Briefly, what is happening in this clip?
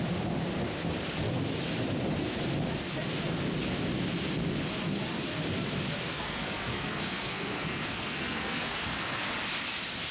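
Floodwater rushing along a street, a continuous wash of water noise, with cars driving through the water.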